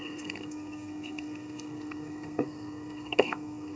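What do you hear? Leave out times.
Fingers and tying thread working craft fur onto a plastic tube in a fly-tying vise: a few small clicks and light rustling.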